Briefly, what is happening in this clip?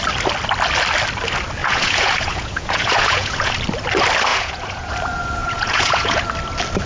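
Hooked blue catfish splashing and thrashing at the surface as it is reeled in toward the bank.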